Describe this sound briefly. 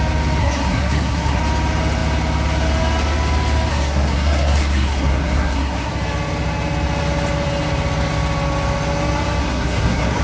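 Yağmur YET 510 patpat's single-cylinder diesel engine running steadily as the motor-cart drives down a steep lane.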